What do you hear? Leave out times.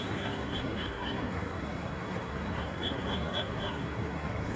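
Small birds chirping over a steady outdoor background hiss.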